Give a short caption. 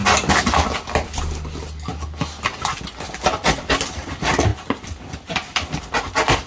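Cardboard shipping box being cut open: a box cutter slitting the packing tape, and the corrugated flaps scraping and rustling as they are pulled back, in irregular short scratches.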